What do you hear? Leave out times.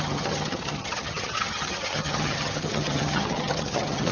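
Twin-shaft industrial shredder chewing through a seat frame and a bicycle: continuous crunching, cracking and snapping of metal and plastic between the cutter discs, over a steady low hum from the machine's drive.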